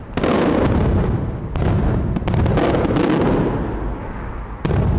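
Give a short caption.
Aerial firework shells bursting overhead.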